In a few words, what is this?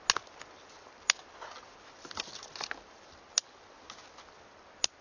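twigs snapping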